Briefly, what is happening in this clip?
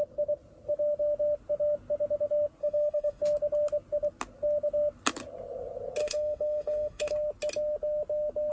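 Morse code (CW) from an Icom IC-705 transceiver on the 28 MHz band: a single steady mid-pitched tone keyed on and off in dots and dashes, carrying a CQ call, the operator's answer and the other station's 'GE 599 BK' reply.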